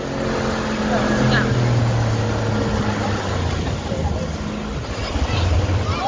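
Motorboat's outboard engine running steadily under way, its drone shifting slightly in pitch, over the rush of wind and churning wake water, with faint distant voices.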